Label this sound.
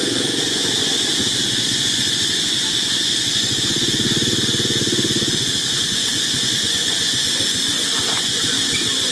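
motorcycle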